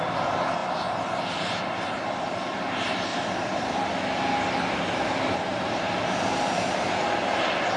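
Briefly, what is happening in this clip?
Boeing 737 jet airliner's turbofan engines running at taxi power as it rolls along the taxiway: a steady, even rush of jet noise with a faint whine.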